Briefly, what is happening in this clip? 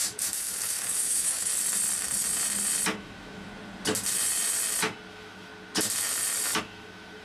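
Gas-shielded MIG welder arc running in seven bursts.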